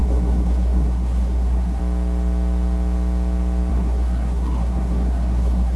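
Steady electrical mains hum with many even overtones. The last of a piano tail dies away within the first second.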